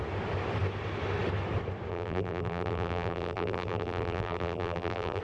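Multi-storey concrete building collapsing in an explosive demolition: a loud, steady rumble of falling concrete and debris.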